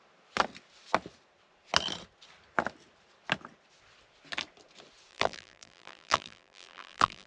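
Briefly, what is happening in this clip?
Rocks knocking against one another as stones are set one by one into a fire ring.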